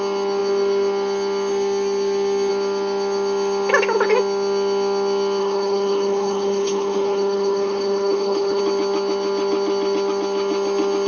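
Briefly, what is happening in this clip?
Union tool and cutter grinder running with a steady hum.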